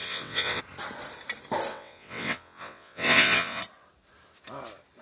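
Steel shovel scooping and tossing loose dirt, the blade scraping through soil and grit in several strokes, the longest and loudest about three seconds in. The soil is being heaped over a smoking pottery firing mound.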